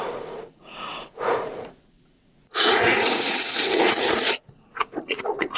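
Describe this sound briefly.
A person eating noodles into a close microphone: short slurps.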